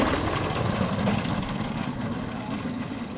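Soap box cart's wheels rumbling on the asphalt as the cart is pushed off and rolls away downhill, fading slowly.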